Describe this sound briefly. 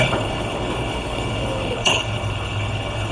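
Metal forks clinking against plates and a sauce bowl during a meal.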